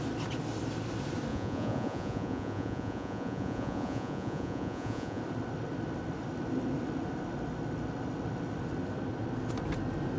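Steady low mechanical drone on a ferry's enclosed vehicle deck, heard from inside a car creeping off the ship; ship machinery and ventilation blend with the car's own engine. A few light clicks come near the end.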